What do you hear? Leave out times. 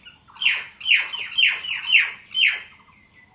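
Common mynas calling: a steady run of quieter repeated chirping calls.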